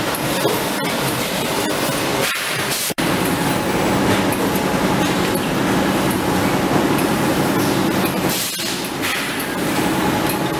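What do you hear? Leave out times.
Bottling-plant machinery running.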